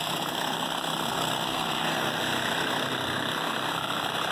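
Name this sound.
demolition hammer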